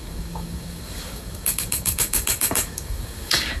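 A quick run of about ten light clicks from a small makeup brush tapping against an eyeshadow palette, with one more click near the end.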